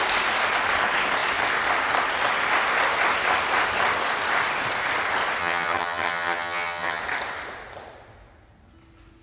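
Audience applauding, a dense patter of clapping that dies away about seven to eight seconds in.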